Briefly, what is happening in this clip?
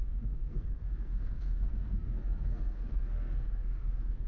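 Double-decker bus on the move, heard from on board: a steady low rumble of engine and road noise.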